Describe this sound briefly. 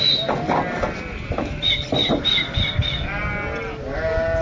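Sheep and lambs bleating faintly, several overlapping calls.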